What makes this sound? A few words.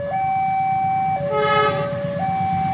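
level crossing alarm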